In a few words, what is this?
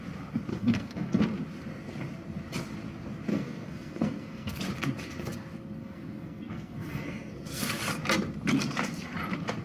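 door knocking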